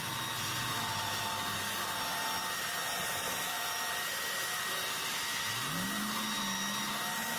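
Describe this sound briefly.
Ryobi belt sander running steadily with a constant whine as its belt sands a wooden chopping board. This is the rough-sanding pass, taking the deep knife cuts out of the board.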